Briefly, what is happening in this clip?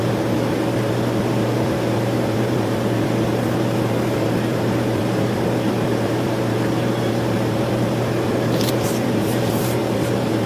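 Steady low hum under a faint even hiss, the background drone of a small room.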